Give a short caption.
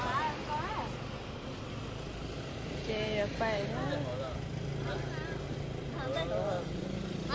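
Vehicle engine idling steadily.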